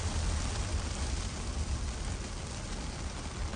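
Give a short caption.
Heavy rain hitting a car's windshield and roof, heard inside the cabin over a deep rumble of tyres on the wet road.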